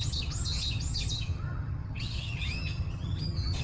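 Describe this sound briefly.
Small birds chirping in several short clusters of quick high notes, over a steady low outdoor rumble.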